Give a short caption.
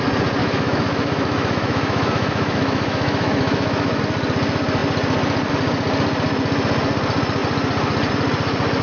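Engine of a small wooden river boat running steadily under way, an even, unchanging drone.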